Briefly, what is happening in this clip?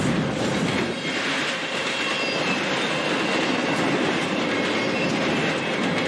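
Double-stack intermodal freight train cars rolling past, a steady rumble and clatter of steel wheels on the rails, with a faint thin squeal from the wheels.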